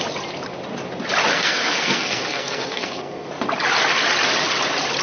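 Water splashing and running in a tank, with two brief lulls. Loudest from about three and a half seconds in, as a stainless wire basket of packed pork is lifted and water pours off it.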